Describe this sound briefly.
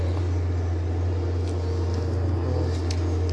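Steady low rumble of an idling vehicle engine.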